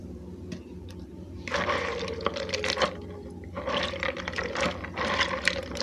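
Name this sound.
water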